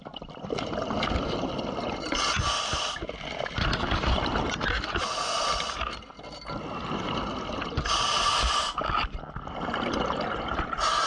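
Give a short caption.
Scuba diver breathing through a regulator underwater.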